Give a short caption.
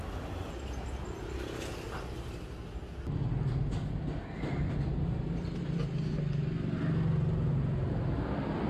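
Road traffic.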